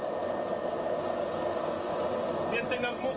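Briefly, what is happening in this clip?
Forced-air propane forge burner and its electric blower running, a steady rushing noise of flame and blown air. Air and propane have just been turned up together, which keeps the flame lit in the forge while it is not yet hot.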